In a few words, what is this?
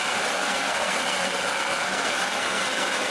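hot air station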